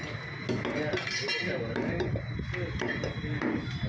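A heavy butcher's cleaver chopping goat meat on a wooden block, with sharp strokes about once or twice a second and metallic clinks.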